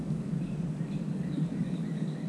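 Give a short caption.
Steady low outdoor background rumble.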